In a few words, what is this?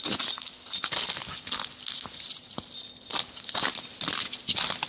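footsteps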